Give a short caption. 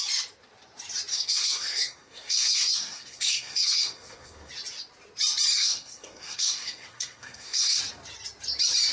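Caged lovebirds calling.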